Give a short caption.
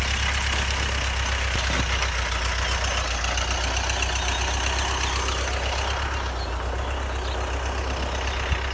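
Vineyard tractor engine running steadily as a low, even drone.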